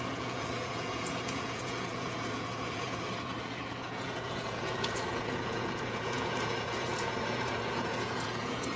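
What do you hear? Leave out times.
Sausages sizzling in hot oil in a nonstick frying pan: a steady hiss with many scattered small pops, over a constant low hum.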